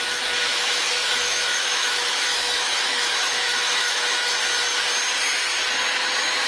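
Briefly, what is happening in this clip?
Handheld electric rotary tool whining steadily at high speed while its improvised sandpaper head sands the inside of a charango's wooden body.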